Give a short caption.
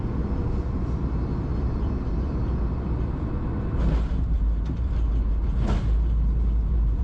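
Steady rumble and hum in the cabin of an Airbus A220 on final approach.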